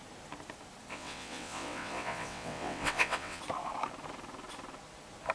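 Jack Russell Terrier puppy's claws clicking and pattering on a tile floor as it scampers about, with a quick cluster of sharp clicks about halfway through and one more near the end.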